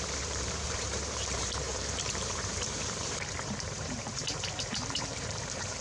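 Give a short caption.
Small clicks and crunches of people eating duck by hand and with a spoon from a bowl, over a steady outdoor hiss.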